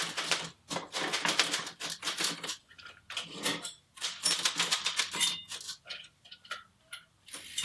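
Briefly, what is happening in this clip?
Ice cubes clattering into a glass and glassware clinking on a metal serving tray as a scotch on the rocks is made.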